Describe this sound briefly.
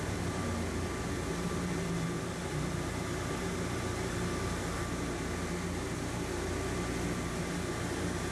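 Plane Train automated people mover car running through a tunnel.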